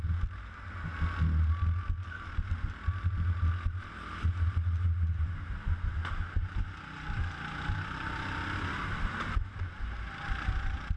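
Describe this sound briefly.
Go-kart driven at speed around an indoor track, heard from a camera mounted on the kart: a loud, muffled, throbbing rumble that surges and dips, with a thin whine that rises and falls with the kart's speed.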